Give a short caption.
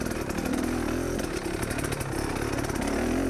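Dirt bike engine running hard on a rough trail, its revs rising and falling constantly with the throttle.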